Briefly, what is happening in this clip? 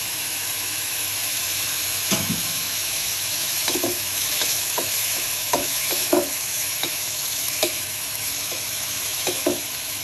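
Diced pork, garlic and dried scallops sizzling in a non-stick frying pan, stir-fried with a wooden spatula that knocks and scrapes against the pan at irregular intervals. The splash of Shaoxing wine just added is being fried down until it dries.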